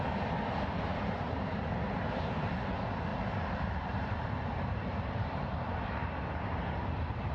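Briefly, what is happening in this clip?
Airliner jet engines running with a steady roar and a high whine.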